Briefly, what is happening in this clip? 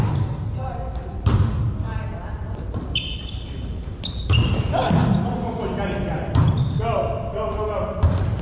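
A volleyball being struck by hands and arms during a rally on an indoor court.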